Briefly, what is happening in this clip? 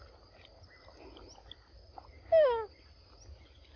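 Forest insects keep up a steady, high, two-toned trill.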